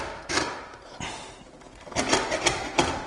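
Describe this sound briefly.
Screw being driven by hand into a wooden skirting board: repeated rasping, scraping strokes in two runs.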